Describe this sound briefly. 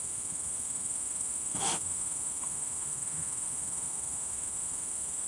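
Crickets chirring steadily in a dense, high-pitched chorus.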